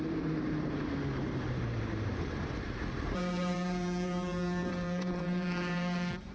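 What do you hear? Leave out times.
Wind and road noise from a moving motorcycle, with an engine drone that sinks in pitch.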